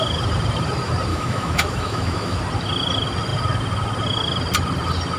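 Insect trilling steadily at a high pitch, the trill swelling louder about every second and a half, over a steady low rumble. Two sharp clicks, about one and a half and four and a half seconds in.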